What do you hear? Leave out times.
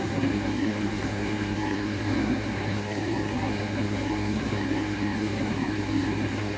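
A steady low hum with no other events.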